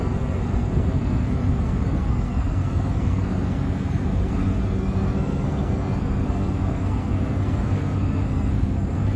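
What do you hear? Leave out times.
Hino AK1J bus's diesel engine running at road speed, heard inside the cabin as a steady low drone with road and tyre noise over it.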